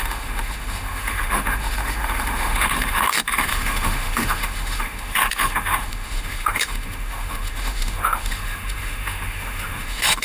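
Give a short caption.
Suzuki four-wheel drive driving along a rough sandy bush track: a steady low rumble from the vehicle, broken by several sharp knocks and rattles as it jolts over bumps.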